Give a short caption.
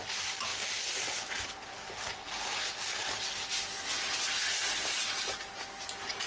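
Light clicks, taps and short scrapes from handling a model locomotive chassis on its track, over a faint steady high tone.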